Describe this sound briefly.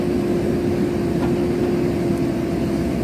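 JCB backhoe loader's diesel engine running steadily under working load as the backhoe arm digs through landslide soil, a constant drone with a steady hum.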